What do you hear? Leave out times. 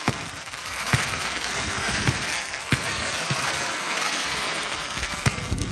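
Fireworks going off.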